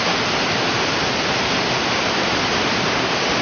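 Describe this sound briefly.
Jog Falls, a tall waterfall on the Sharavathi River.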